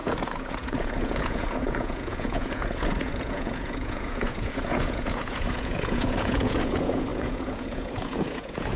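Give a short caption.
Mountain bike rolling over a rough trail.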